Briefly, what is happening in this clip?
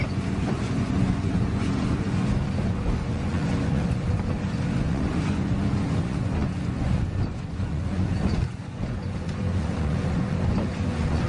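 Motorboat running at speed across choppy water: a steady engine drone under the rush of wind and water, with spray and small waves slapping the hull.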